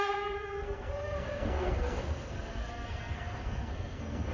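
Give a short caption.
New York City subway train running on its rails with a low rumble and the odd wheel click.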